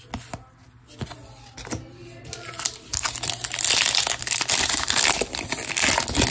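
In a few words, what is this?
card pack wrapper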